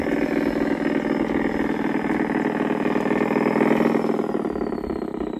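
LGB side-rod diesel model locomotive running past with its train of passenger cars, making a steady mechanical hum. It is loudest about three and a half seconds in as it draws closest, then fades, with a high whine falling in pitch near the end.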